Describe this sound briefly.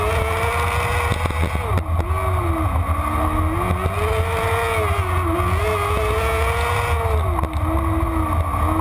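Sprint car's engine heard from onboard in the cockpit while lapping a dirt oval at race speed.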